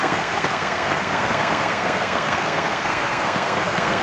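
Heavy rain falling steadily, an even hiss of rain with no breaks.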